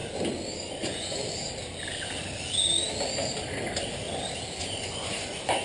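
Small electric RC drift cars running on the track: a faint high whine that rises and falls in pitch as they accelerate and slow, with a couple of sharp clicks.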